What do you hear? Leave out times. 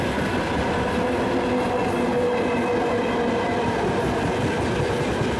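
Freight train wagons rolling past close by: a steady rumble with the clickety-clack of wheels over the rails.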